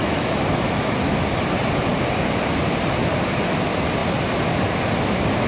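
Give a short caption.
Rushing white water of a fast mountain river and waterfall: a steady, even rush of water.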